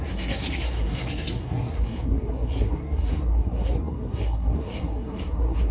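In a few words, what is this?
hair rubbing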